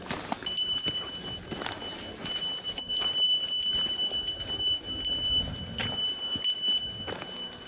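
Bear bell jingling with the hiker's steps, a high ringing struck again and again from about half a second in, over footsteps on the trail.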